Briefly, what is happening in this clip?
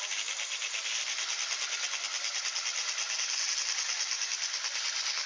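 Turbocharged International Harvester farm tractor's diesel engine running flat out under load while pulling a weight-transfer sled: a loud, steady, rapid clatter.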